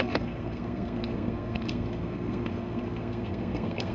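Close-miked hand-eating: two sharp wet smacks near the start, then a few soft clicks of fingers in food and chewing over a steady low hum.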